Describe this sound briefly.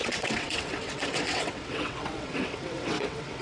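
Small crisp lemon cookies being crunched and chewed, giving irregular crackles and clicks, with a clear plastic snack bag crinkling as well.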